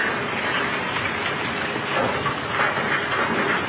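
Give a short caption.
Cobblestones sliding and tumbling off a barge in a continuous rattling, clattering flow, mixed with steady rain falling on the wet steel deck.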